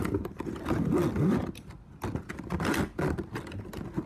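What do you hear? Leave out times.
Stiff plastic strapping band rustling, scraping and clicking as strip ends are pushed and tucked through a woven strap weave, in irregular crinkles and sharp ticks.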